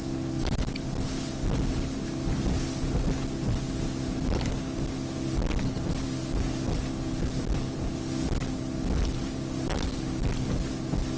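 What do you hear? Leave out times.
Motorboat running fast over choppy open sea: the engine holds a steady pitch while the hull slaps and knocks irregularly on the waves, with spray and wind rushing over the microphone.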